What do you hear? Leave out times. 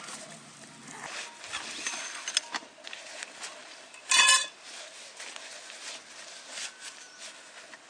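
Handling noise of camping gear being unpacked: nylon bags rustling and folded metal tent poles clinking.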